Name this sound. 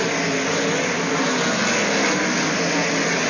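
sprint cars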